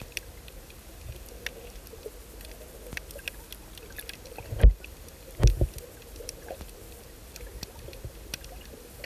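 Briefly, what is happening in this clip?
Underwater sound picked up by an action camera in its waterproof housing: scattered crackling clicks over a low wash, with two pairs of heavy dull thumps against the housing.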